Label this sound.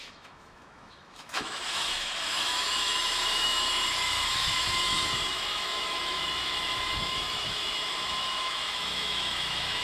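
polisher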